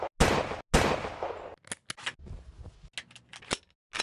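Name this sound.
pistol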